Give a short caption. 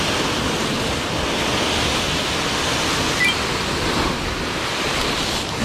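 Sea surf washing steadily at the shore, with wind noise on the microphone.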